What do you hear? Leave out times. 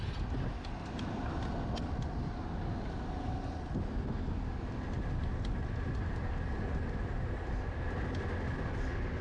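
City street traffic, cars and trucks passing, heard from a moving bicycle, with a steady low wind rumble on the microphone.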